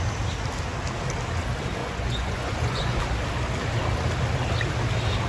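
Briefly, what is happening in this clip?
Shallow creek water rushing over stones, a steady hiss with a low rumble.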